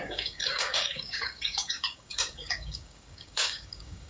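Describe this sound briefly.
Cats crunching dry kibble: a faint, irregular patter of small crisp crunches and clicks.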